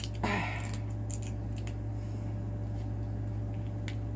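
Scissors snipping through a boiled crab's shell: a couple of sharp snips, a louder cracking crunch about half a second in, then scattered single clicks as the blades work the shell open.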